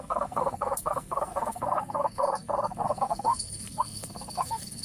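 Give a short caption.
White-breasted waterhens calling.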